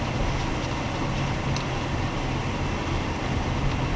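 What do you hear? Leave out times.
Steady road noise of a car driving at town speed, heard from inside: low engine and tyre rumble, with a few brief sharp clicks.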